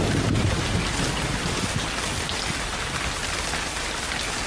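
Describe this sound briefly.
Steady rain.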